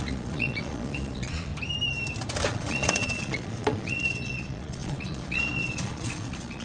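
Doves flapping their wings inside a wire cage, with repeated short high bird chirps, each rising then holding level, and a few sharp clicks of the cage.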